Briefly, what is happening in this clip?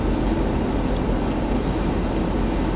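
Autorack freight cars rolling past: a steady rumble of steel wheels on rail.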